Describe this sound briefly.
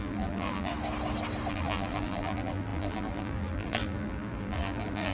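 Felt-tip marker faintly scratching on paper wrapped around a plastic cup, in short drawing strokes.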